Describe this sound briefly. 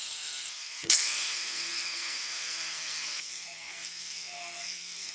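Angle grinder with a sanding disc running against a wooden gun stock: a steady high hiss of abrasive on wood over the motor's whine.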